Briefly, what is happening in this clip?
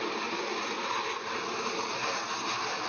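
Jet noise from an F-22 Raptor's two F119 turbofan engines as it flies low past: a steady, even rushing sound with no rise or fall.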